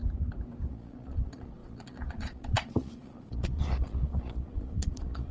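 Handling noise: irregular clicks, taps and light knocks, with low thumps from hands or a handheld camera moving about, over a faint steady hum.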